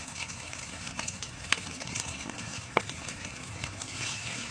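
Egg and fish-paste omelette frying in hot oil in a steel wok: a steady sizzle with scattered fine crackles. A metal ladle in the wok gives two sharp clicks, about a second and a half apart, near the middle.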